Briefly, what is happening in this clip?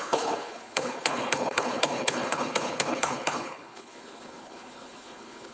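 MIG welder laying spot welds on thin steel body panel.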